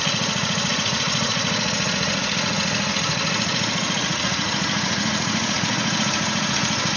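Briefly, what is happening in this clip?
Small single-cylinder engine of a home-built go-kart idling steadily, its rapid even firing pulses holding at one speed with no revving.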